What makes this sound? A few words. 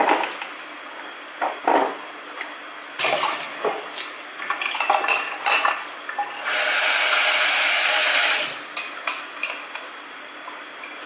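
water tap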